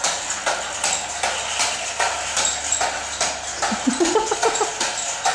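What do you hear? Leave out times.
Homemade air-powered RC car running on 60 psi of compressed air.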